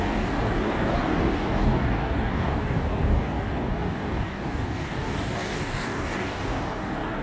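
Boeing 737's jet engines at takeoff thrust during the takeoff roll: a steady, broad jet noise that grows slowly fainter as the airliner accelerates away down the runway.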